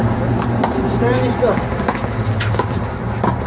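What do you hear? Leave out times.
A small rubber handball being hit by hand and smacking off the wall during a rally, with many sharp, irregular smacks. Voices can be heard in the background.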